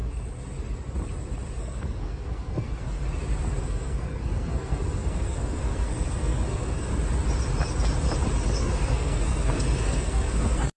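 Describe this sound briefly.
Truck engine and road noise heard inside the cab while driving at speed: a steady low rumble that grows gradually louder.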